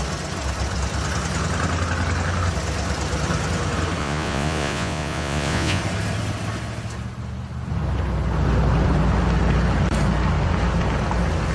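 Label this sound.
pickup truck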